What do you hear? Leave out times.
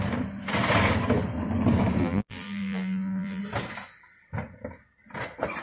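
Refuse truck's engine and hydraulics humming steadily while its rear Geesinknorba Combi-split bin lifters raise and tip wheelie bins into the Geesinknorba GPM IV body, with plastic bins and steel lifter clattering.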